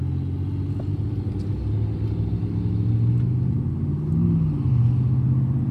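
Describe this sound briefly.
Car engine and road noise heard from inside the cabin while driving at speed.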